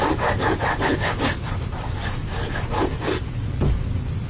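The tip of a liquid glue bottle rubbed back and forth over cardstock to spread glue, a run of short scratchy strokes about four a second with a brief pause. About three and a half seconds in comes one sharp knock as the bottle is set down on the desk.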